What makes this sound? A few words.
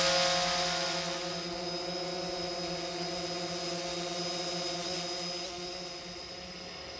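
engine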